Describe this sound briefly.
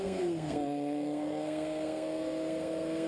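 Puma GTS race car's air-cooled Volkswagen flat-four engine at racing speed.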